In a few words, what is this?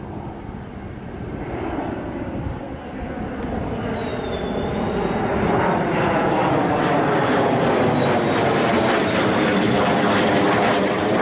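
jet aircraft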